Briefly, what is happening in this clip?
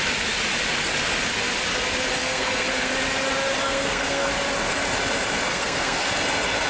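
ED4M DC electric multiple unit passing at speed: steady, loud running noise from its wheels and running gear, with a few faint whining tones.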